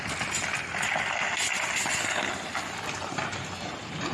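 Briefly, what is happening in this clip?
Rocks and stones clattering down a landslide slope.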